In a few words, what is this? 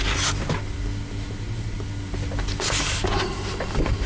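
room tone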